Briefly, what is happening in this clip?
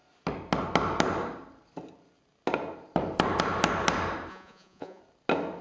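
Hammer tapping oak barrel-head boards together onto their dowels, to close the joints. The taps come in clusters of sharp knocks, each ringing on in the wood and the room.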